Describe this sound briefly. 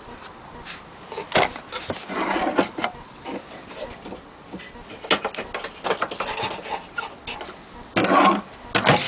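Hands handling the leatherette-covered case of an HMV Model 102 portable gramophone.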